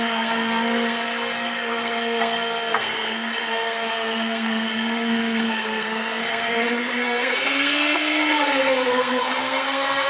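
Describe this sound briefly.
Concrete needle (poker) vibrator running steadily while compacting freshly poured concrete in a slab form.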